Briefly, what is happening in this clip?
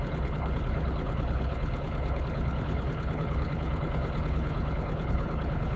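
John Deere 830's two-cylinder diesel engine running steadily while the tractor slowly pulls a weight-transfer sled, with an even low pulse and no change in speed.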